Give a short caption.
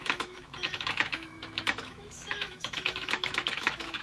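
Fast typing on a 2019 MacBook Air keyboard: quick runs of key clicks broken by two short pauses.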